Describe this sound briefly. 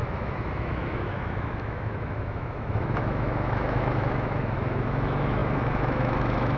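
Street traffic noise.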